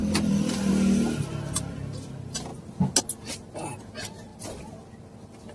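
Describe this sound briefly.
Hand-eating sounds at a plate: fingers picking at fried chicken and dried fish, with scattered soft clicks and taps against the plate.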